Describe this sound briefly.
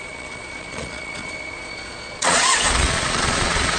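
Foton light dump truck's diesel engine running hard under load.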